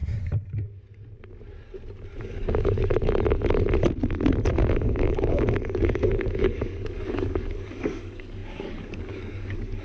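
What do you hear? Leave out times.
Mountain bike rolling fast down a dirt singletrack.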